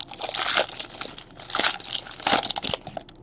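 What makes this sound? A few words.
wrapper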